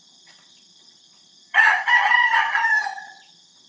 Sound effects > Animals
250727 051330 PH Roosters and crickets in the morning
Roosters and crickets in the morning. Recorded from the window of a house located in the surroundings of Santa Rosa (Baco, Oriental Mindoro, Philippines)during July 2025, with a Zoom H5studio (built-in XY microphones). Fade in/out and high pass filter at 180Hz -48dB/oct applied in Audacity.
chickens, soundscape, Santa-Rosa, farm, crickets, atmosphere, cock-a-doodle-doo, chicken, Philippines, ambience, outdoor, field-recording, insects, roosters, morning, countryside, rooster